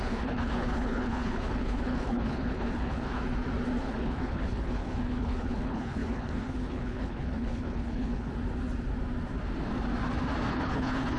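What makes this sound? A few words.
metro train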